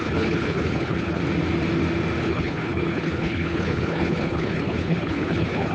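A steady, even rumbling hum with a few faint held tones, unchanged throughout, like a machine or fan running.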